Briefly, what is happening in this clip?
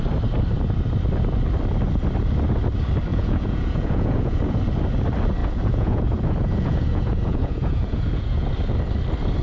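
Bajaj Pulsar 180 motorcycle riding at city speed: its single-cylinder engine running steadily under the rider, mixed with wind rush over the microphone. The engine note rises and falls slightly a couple of times with the throttle.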